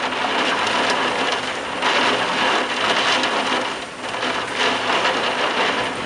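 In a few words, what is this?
rain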